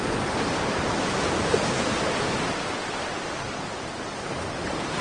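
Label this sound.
ocean waves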